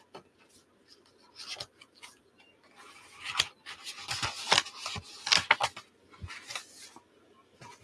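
Paper being handled on a craft table: rustling and rubbing as a sheet is slid and smoothed flat by hand, with small ticks and taps. The rustling is busiest through the middle of the stretch.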